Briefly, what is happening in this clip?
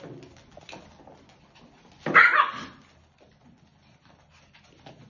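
Maltese puppies playing.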